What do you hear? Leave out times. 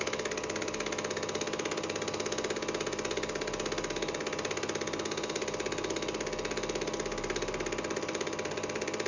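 Cine film projector running: a steady, rapid mechanical clatter with an even hum underneath.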